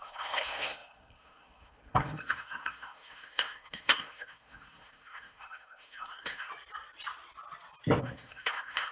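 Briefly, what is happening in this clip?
Metal utensil scraping and clinking against a steel cooking pot while biryani layers are spread in it.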